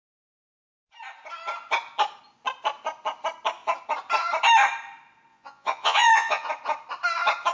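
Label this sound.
chicken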